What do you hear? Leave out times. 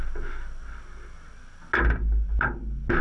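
Wind rumbling on the microphone of a GoPro inside a wire-mesh crawdad trap as the trap is swung and lowered on its rope, with scattered knocks and rattles of the trap frame.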